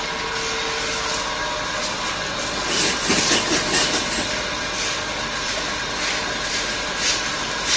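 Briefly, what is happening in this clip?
Water from a garden hose hissing and splashing steadily onto a wet concrete shed floor as it is washed down.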